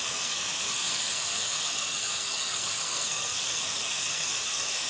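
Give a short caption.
COMET Höllenlichter blue Bengal flare, a category F1 handheld Bengal fire, burning with a steady hiss as it jets flame.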